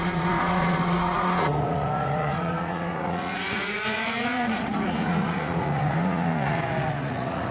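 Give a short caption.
Race car engines under hard throttle.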